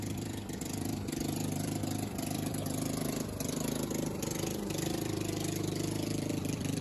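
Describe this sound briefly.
Walk-behind gas lawn mower running steadily while mowing, its sound swelling and easing as it moves nearer and farther away.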